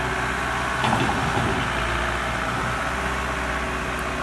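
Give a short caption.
Case SR200 skid steer loader's diesel engine running steadily as it works a pile of wood chips.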